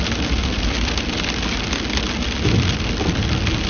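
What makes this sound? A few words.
rain on car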